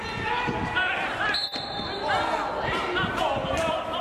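Footballers shouting and calling to one another across an empty stadium during play, with the knocks of the ball being kicked.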